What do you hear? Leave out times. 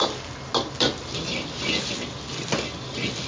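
A cake of egg noodles sizzling as it pan-fries in oil in a wok over a gas wok burner, with repeated sharp metal clanks of the wok and utensils knocking against the burner ring, over a steady low hum.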